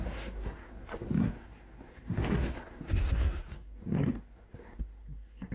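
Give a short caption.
A Munchkin fold cat playing under and against a bed quilt: irregular short sounds of its breath mixed with the quilt rustling.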